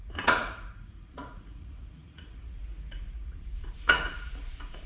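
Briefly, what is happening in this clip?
Steel camshaft clinking against the cam bearings and block as it is eased into the bore of a V6 engine block.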